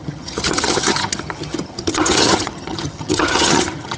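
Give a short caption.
Slime being squeezed, cut with a knife and pressed by hand, giving dense quick crackling, popping and crunching.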